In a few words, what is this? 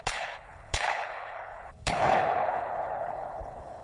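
gun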